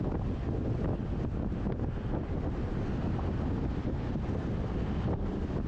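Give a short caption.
Steady wind rush on the microphone of a motorcycle moving at speed, with the bike's running and road noise beneath it.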